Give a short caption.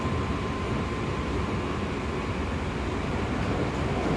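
Seibu 6000 series electric train heard from inside the passenger car while running at speed.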